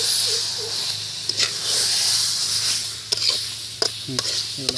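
Chicken in masala sizzling in a steel kadai while being stirred with a metal spatula. The spatula scrapes the pan and knocks against it with about four sharp clicks in the last two seconds.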